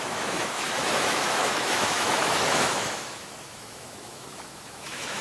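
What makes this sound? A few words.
ocean waves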